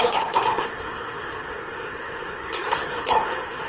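Light metallic clicks and clinks from hands handling a small part on a lawnmower engine: a quick cluster in the first second and two more about three seconds in, each with a short ring.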